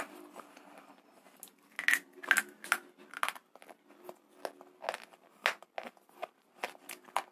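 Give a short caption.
Pieces of slate being bitten and chewed close to a microphone: a run of sharp, irregular crunches with quieter chewing between them.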